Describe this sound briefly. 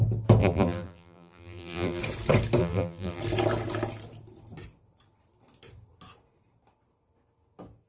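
Two metal knocks of cookware.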